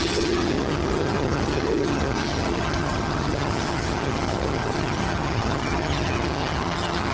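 Pigeons cooing, two coos within the first two seconds or so, over a steady low outdoor hum.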